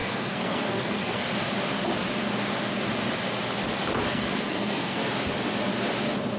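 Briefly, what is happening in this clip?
Steady kitchen hiss with a few short sharp knocks.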